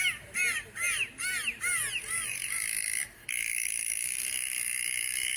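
A bird calling in a quick series of short, clear, arched notes, about three a second, which fade out after about two seconds; from about three and a half seconds in, a steady high-pitched tone takes over.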